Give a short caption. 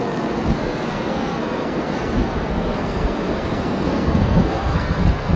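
Fast river current rushing steadily around the wader.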